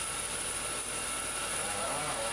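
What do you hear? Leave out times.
Vertical band saw mill cutting through a large meranti log.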